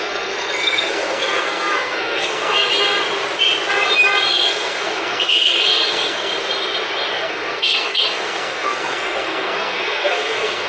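Busy street traffic, motorcycles and cars running, with short horn toots scattered through and people's voices in the background. It starts abruptly just after the beginning.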